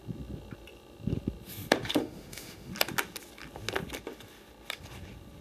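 Plastic sleeve pages of a trading-card binder crinkling and clicking as a page is turned, a quick run of sharp crackles in the middle.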